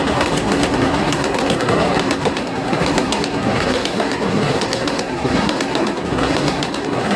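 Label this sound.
subway train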